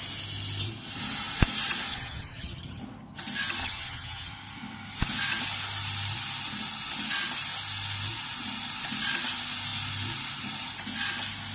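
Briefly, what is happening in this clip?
Vibratory bowl feeder running: a dense, hissing rattle of many small steel screws shaking around the stainless bowl and up its spiral track, over a low hum that stops and starts several times.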